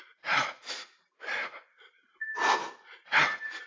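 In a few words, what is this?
breathing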